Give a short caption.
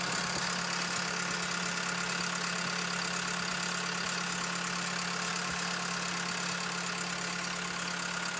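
Diesel engine of a 2007 Caterpillar TL943 telehandler idling steadily.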